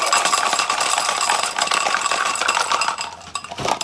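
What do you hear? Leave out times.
Sharpie markers clinking and rattling inside a drinking glass, making the glass ring.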